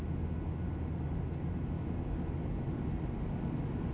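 Boeing 737-800's CFM56-7B turbofan engines running steadily, heard from inside the cabin by the wing: a constant low rumble with a faint steady whine above it.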